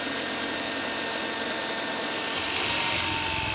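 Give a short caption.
A bench drill press starts up and runs steadily, its bit cutting into a brass block with some whining squeals.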